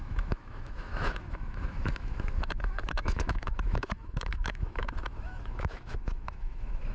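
Heavy wind buffeting a small camera's microphone as a towed inflatable tube moves fast over the sea, with frequent sharp knocks and splashes as the tube bounces on the water.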